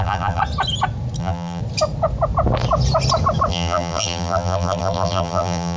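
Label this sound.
chicken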